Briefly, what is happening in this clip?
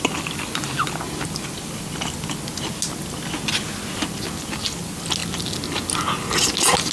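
Close-miked eating of seafood: chewing and crunching, with scattered sharp clicks and crackles as shrimp shells are peeled by hand.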